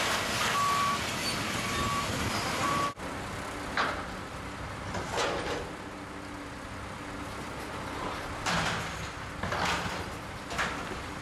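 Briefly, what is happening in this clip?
Hydraulic excavators, among them a Caterpillar 235, demolishing a building: diesel engines running steadily.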